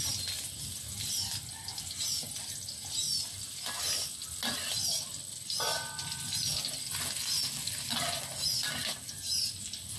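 Chopped ginger, garlic and shallots sizzling in hot oil in a steel wok, being sautéed until fragrant, while a metal spatula scrapes and stirs them in repeated strokes. One sharp clink about four seconds in.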